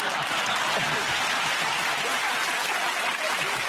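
Studio audience applauding, a dense, steady clapping that holds throughout.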